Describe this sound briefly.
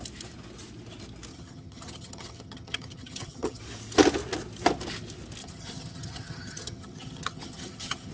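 Hands working an under-hood plastic fuse box loose from its mount: scattered clicks, taps and rattles of plastic and wiring.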